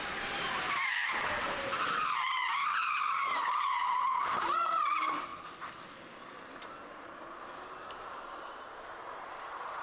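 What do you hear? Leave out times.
Electric Opel Corsa-e rally car cornering hard, its tyres squealing with a wavering tone over the whine of its electric motor and the tyre noise.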